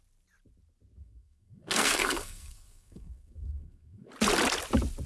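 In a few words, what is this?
water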